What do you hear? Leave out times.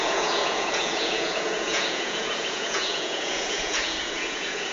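Steady background ambience with faint high chirps and trills repeating through it, and a few soft clicks.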